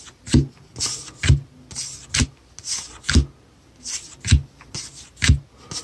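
Baseball cards being flipped through by hand one at a time: a soft slide of card stock, then a sharp snap as each card is tucked behind the stack, about once a second, six times.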